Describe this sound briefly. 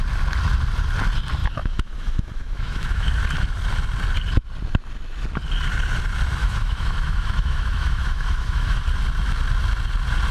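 Steady rush of wind buffeting a chest-mounted action camera's microphone, mixed with the hiss of spray thrown up as a barefoot water skier skims the water at speed behind a towboat.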